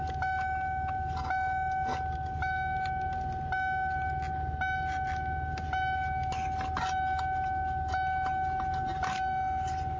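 A Ford Explorer's dashboard warning chime dinging over and over, a new ding about once a second while the tone rings on without a break between strikes.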